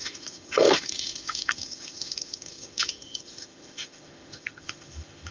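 Water dripping and splashing as mustard greens are washed by hand, with one louder sudden noise about half a second in, then scattered faint drips and small clicks.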